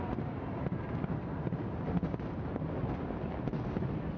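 Large fireworks display: a dense, continuous barrage of bangs and crackling from many shells bursting at once, at a steady high level.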